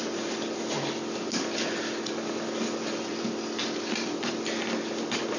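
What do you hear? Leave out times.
Hands rolling a log of cookie dough on a countertop: faint rubbing and soft taps.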